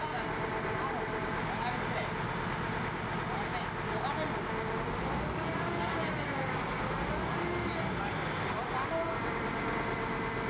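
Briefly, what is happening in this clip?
Truck engine running steadily, its hum even throughout, with voices over it.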